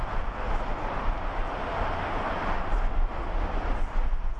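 Jet airliner engines at an airport: a steady rushing roar, with an uneven low rumble that swells and dips beneath it.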